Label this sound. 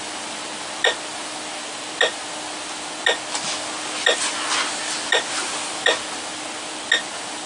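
trainer beeper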